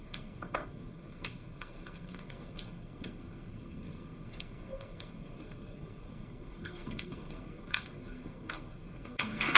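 Soft, scattered clicks and taps of fingers working optical fibre into a plastic splitter box tray, with a louder rustle of handling about nine and a half seconds in.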